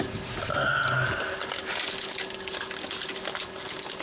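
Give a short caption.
Plastic comic-book sleeve rustling and crinkling, with irregular light clicks and taps, as the comic is worked out of it by hand.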